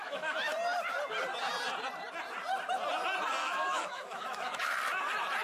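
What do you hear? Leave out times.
Laughter of a large audience, many people laughing and chuckling at once, as from a laugh track.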